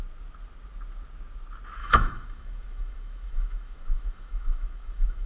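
A hotel room door pulled shut, closing with one sharp bang about two seconds in, over a steady low rumble.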